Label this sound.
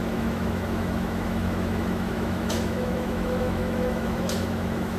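machinery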